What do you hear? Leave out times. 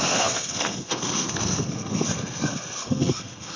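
Radio-controlled car driving on gravel.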